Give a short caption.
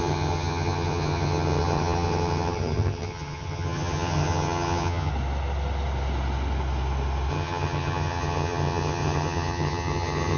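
Komatsu bulldozer's diesel engine working under load as the blade pushes soil, a steady low drone.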